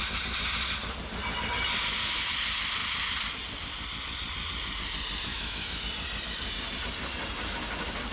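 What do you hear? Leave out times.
An engine running steadily with a fast, even beat, under a loud hiss.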